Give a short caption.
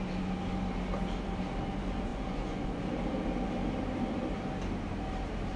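Tokyo Metro 02 series subway car heard from inside while running: a steady rumble of wheels on rail under a motor whine that drifts slightly in pitch, with light rail-joint clicks.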